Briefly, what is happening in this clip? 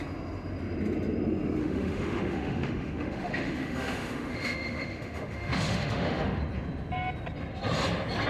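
Freight cars, an open-top hopper and a tank car, rolling slowly past on yard track over a low rumble.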